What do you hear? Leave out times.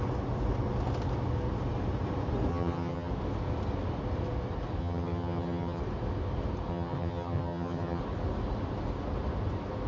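Steady engine drone and road rumble heard inside the cab of a semi-truck cruising on the highway, with a faint steady hum over it.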